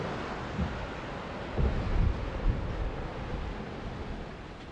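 Small waves washing onto a sandy beach, with wind rumbling on the microphone, strongest about one and a half to two and a half seconds in.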